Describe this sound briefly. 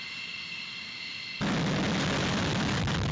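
F-15E Strike Eagle's twin Pratt & Whitney F100 turbofans at taxi power: a steady high turbine whine over a low rumble.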